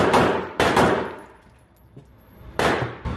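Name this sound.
pistol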